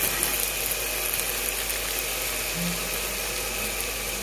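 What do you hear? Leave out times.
Potato and meatball stir-fry sizzling in a pan while a spatula stirs and scrapes it, with light clicks; the sauce has cooked down.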